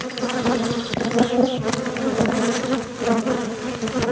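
Honeybees buzzing in a dense, steady hum around an open hive while a brood frame thick with bees is held up and handled.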